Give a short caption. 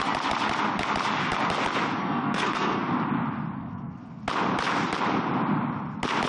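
Saiga AK semi-automatic rifle in 7.62x39 firing fast strings of shots, each a sharp crack.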